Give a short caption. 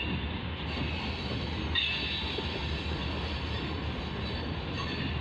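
Freight train of tank cars rolling steadily past, a continuous rumble of wheels on rail with high wheel squeal coming and going.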